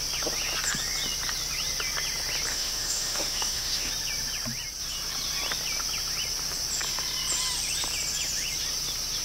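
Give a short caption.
Tropical forest ambience: a steady high-pitched insect drone, with many short, scattered bird chirps and calls and a few faint clicks.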